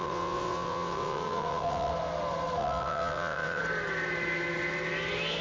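High-voltage plasma discharge streaming off a spinning wire, giving a steady low hum with several whining tones that waver slowly up and down in pitch. One tone climbs much higher near the end.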